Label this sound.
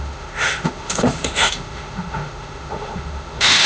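cordless drill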